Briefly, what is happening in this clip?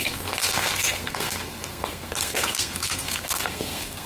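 Plastic packaging crinkling and crackling in irregular bursts as Beyblade parts are worked out of their wrapping by hand.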